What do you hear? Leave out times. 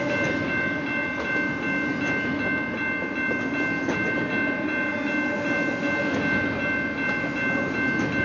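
Double-stack intermodal container cars of a CN freight train rolling past: a steady rumble and rattle of steel wheels on the rails, with a steady high-pitched whine of several tones over it.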